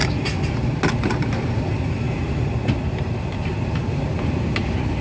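A steady low engine-like rumble, with a few sharp clinks and knocks over it: a pair about a second in, one around three seconds and one near the end.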